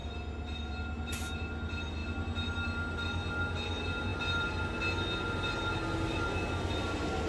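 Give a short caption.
VIA Rail F40PH-2D diesel locomotive, its EMD 16-cylinder two-stroke engine under power, accelerating away from a station and passing at close range.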